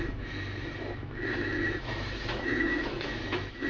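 Hissing and wheezing from an oven that swells and fades unevenly, over a steady high whine and low hum.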